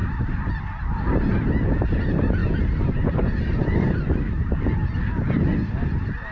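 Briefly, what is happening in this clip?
Large flock of snow geese calling in flight, a dense, steady din of many overlapping honks.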